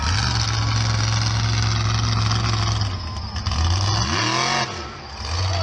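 Monster truck engine running hard at a steady high throttle, then revved up and down several times in quick swells from about four seconds in as the truck launches over a row of crushed cars.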